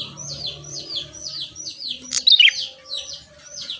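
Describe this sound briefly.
Prenjak (prinia) singing.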